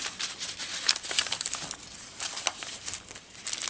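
Paper rustling and crinkling as hands handle the pages, paper tags and pockets of a handmade junk journal: irregular soft crackles, busier in the first half and thinning near the end.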